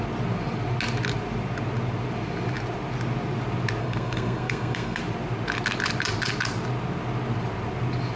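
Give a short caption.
Small plastic toy suitcase candy case being handled and unlatched.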